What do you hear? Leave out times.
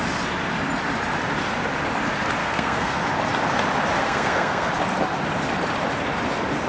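A long freight train of CSX coal hopper cars rolling past, a steady rumble of steel wheels on the rails with no clear changes.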